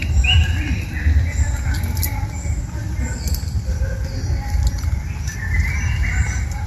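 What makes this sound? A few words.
bird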